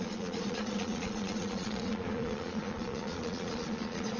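Wire whisk beating buttermilk dressing in a stainless steel bowl: a rapid, steady run of scraping strokes of the wires against the metal.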